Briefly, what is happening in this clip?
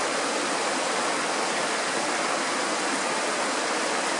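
Kirowa Woda, a Tatra mountain stream, rushing over slate rocks in a small white-water cascade: a steady, unbroken rush of water heard close up.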